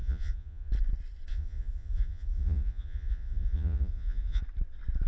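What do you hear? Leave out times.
Wind buffeting on a body-worn action camera's microphone, with irregular knocks and rustles as the wearer moves through grass and scrub.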